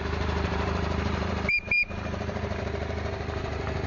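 Two short, sharp toots on the steam whistle of a miniature steam road engine, one right after the other, over the steady running of the parading engines.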